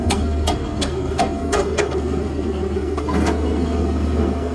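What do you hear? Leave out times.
Hammer tapping a silage-machine gearbox shaft clamped in a lathe's three-jaw chuck to true it.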